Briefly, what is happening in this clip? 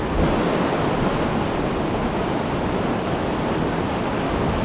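Fast river current rushing through whitewater rapids.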